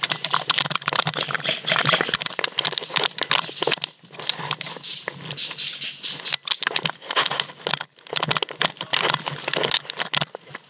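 Irregular crunching and rustling close to the microphone: footsteps on dry dirt and tactical gear brushing against the camera.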